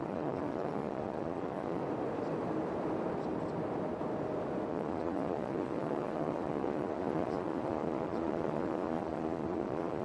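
Sport motorcycle riding at a steady cruise, its engine note holding nearly constant under heavy wind rush over the helmet-mounted microphone.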